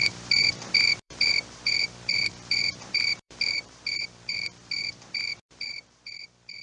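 High-pitched cricket chirping, a steady rhythm of about two chirps a second, fading out gradually over the second half.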